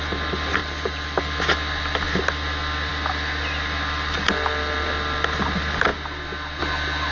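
Scattered small clicks and ticks over a low steady hum, with one sharp, louder click a little past halfway and a quick double click near the end.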